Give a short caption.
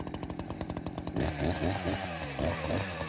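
Brand-new Echo CS-590 two-stroke chainsaw (about 60 cc) idling steadily, blipped up to a high rev and back several times.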